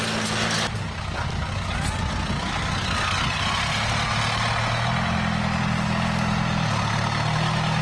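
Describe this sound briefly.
A John Deere tractor's diesel engine running steadily under load, pulling a mounted seed drill through tilled soil. The low engine drone shifts in tone a few times.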